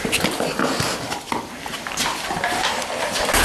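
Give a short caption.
A dog sniffing and moving about close by, with scattered soft knocks and rustles.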